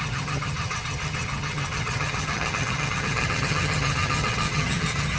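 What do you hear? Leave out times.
Diesel engine of a truck-mounted borewell drilling rig running steadily at idle, a continuous low hum with a fine rattle.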